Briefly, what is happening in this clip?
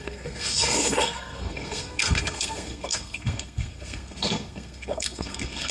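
Close-up eating sounds: biting and chewing corn on the cob.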